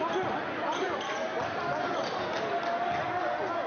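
A basketball being dribbled on a hardwood gym floor, a run of sharp bounces, over the voices of a crowd in the gym.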